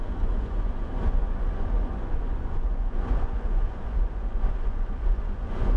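Lamborghini Huracan's V10 engine running under power, heard from inside the cabin along with tyre and road noise.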